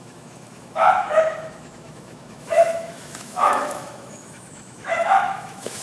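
Labrador retriever giving short yelping barks, four of them roughly a second or so apart.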